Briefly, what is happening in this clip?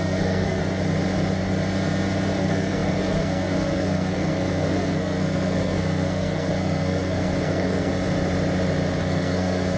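Arctic Cat side-by-side UTV engine running steadily at road speed, with wind and road noise in the open cab.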